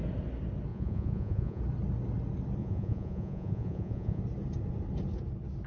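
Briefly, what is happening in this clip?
Steady in-cab rumble of a Kenworth T680 semi-truck's diesel engine and road noise while driving at speed.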